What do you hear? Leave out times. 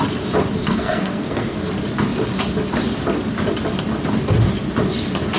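Footfalls on a treadmill belt at a slow walk.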